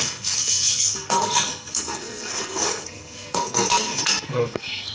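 A spoon stirring a pot of curry, scraping and knocking against the pot with about half a dozen sharp clinks at uneven intervals.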